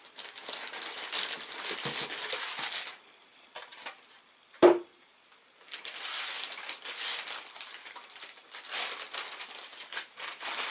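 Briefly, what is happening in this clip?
A plastic bag crinkling as it is handled and peeled off a figure, in two long stretches.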